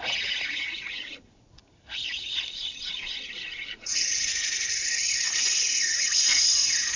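Fishing reel's drag ratcheting in short runs, then buzzing steadily and loudly for about three seconds from about three and a half seconds in, stopping suddenly: a hooked fish is pulling line off against the drag.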